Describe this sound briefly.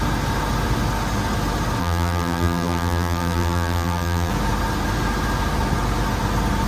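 Engine of a Chao Phraya express boat running steadily under way, with water rushing along the hull.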